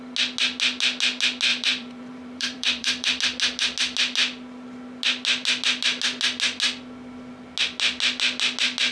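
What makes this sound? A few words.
hammer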